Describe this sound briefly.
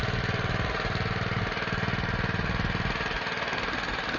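Honda FJ500 DLX tiller's small petrol engine running steadily under load while its spring tines work through soil.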